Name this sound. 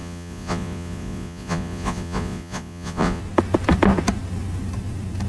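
stylus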